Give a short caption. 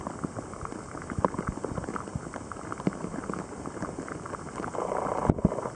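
Water heard through a camera housing sitting at the surface of a shallow puddle.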